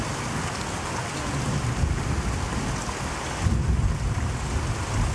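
Steady rain falling on leaves and foliage, an even hiss of many drops, with a low rumble underneath that swells briefly about three and a half seconds in.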